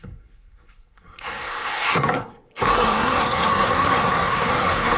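Cordless power driver driving a wood screw into wooden floor blocking: a short run about one and a half seconds in that stops, then from about three seconds in a steady, loud whine as the screw is driven.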